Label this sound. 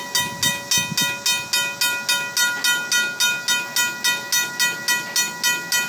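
crossing bell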